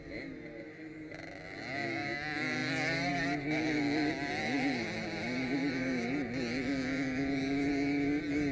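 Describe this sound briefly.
Jawa 50 Pionýr ("Fichtl") racing moped's single-cylinder two-stroke engine, heard on board while riding a dirt track.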